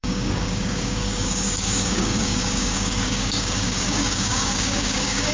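Hot oil sizzling steadily in an aluminium kadai as tomato chakli dough is pressed into it from a metal chakli press, growing slightly louder, with two light clicks, one about two seconds in and one about three and a half seconds in.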